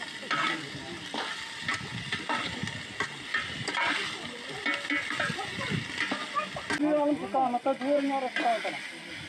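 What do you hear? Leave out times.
A ladle stirring mutton curry in an aluminium pot over a wood fire, with repeated scrapes and knocks against the pot as the curry sizzles.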